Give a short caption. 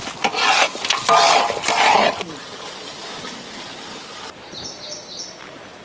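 Spices being stirred into mutton cooking in a pot.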